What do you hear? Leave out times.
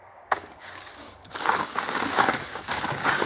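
Old wooden bee-hive frames being handled and set down on dry leaf litter.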